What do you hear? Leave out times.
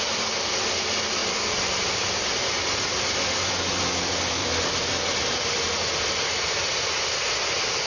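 Natural gas venting under pressure from a Marcellus gas well's vent pipe.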